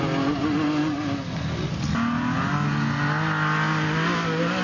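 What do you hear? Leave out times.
Mitsubishi Pajero off-road race car's engine revving hard as it drives past, its pitch climbing and dropping back several times.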